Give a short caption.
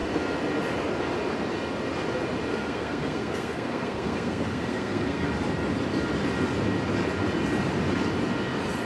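Intermodal freight train of truck trailers on flatcars rolling past, a steady rumble of steel wheels on rail with faint steady high tones over it.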